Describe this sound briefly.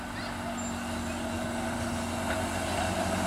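Blackpool Balloon double-deck tram passing by on its rails.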